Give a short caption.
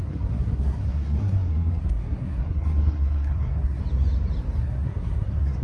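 Steady low outdoor rumble of background noise, rising and falling a little, with a couple of faint clicks.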